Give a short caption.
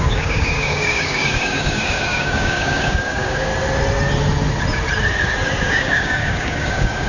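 Electric go-kart being driven hard on an indoor track. The motor's whine rises and falls in pitch as the kart speeds up and slows for corners, over a constant low rumble.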